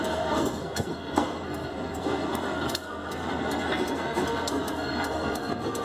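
Diesel locomotive idling with a steady low hum as it turns on a railroad turntable, with irregular clicks and knocks from the turntable's wheels and mechanism.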